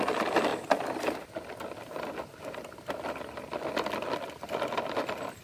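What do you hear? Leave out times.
Plastic toy dump trucks pushed through loose, lumpy soil, their wheels and bodies crunching and rattling over the dirt clods. It is a crackly scraping full of small clicks that swells and fades as the trucks move.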